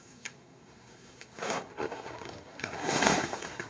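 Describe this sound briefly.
Froot Loops cereal pouring from the box into a small glass bowl.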